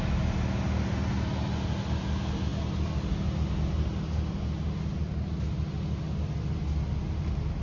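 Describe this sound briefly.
Car on the move.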